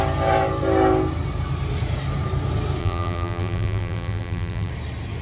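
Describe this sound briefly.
A Florida East Coast freight train passes a grade crossing.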